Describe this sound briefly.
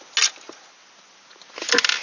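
Fishing gear being handled in an inflatable boat.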